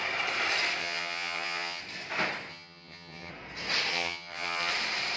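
Automatic chain link fence machine weaving wire mesh: a loud rasping of wire being fed and twisted through the mesh, in long stretches broken by short sharp bursts, in a repeating working cycle.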